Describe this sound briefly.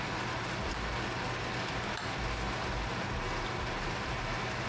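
Shrimp frying in a skillet of melted butter and garlic: a steady sizzle with scattered sharp pops and clicks.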